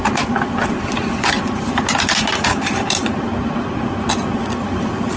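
Cardboard toy box handled and turned over in the hands: a run of small clicks and rustles over the first three seconds, then one more click about four seconds in.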